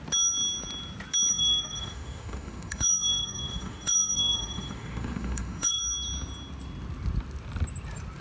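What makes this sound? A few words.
bicycle bell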